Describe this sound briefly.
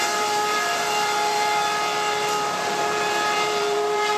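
Sawmill machinery running with a steady, high, multi-toned whine over a mechanical noise bed.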